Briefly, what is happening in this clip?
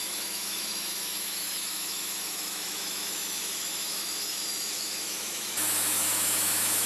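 Wood-Mizer portable bandsaw mill running steadily, its band blade sawing through a juniper log. The sound steps abruptly louder or quieter several times.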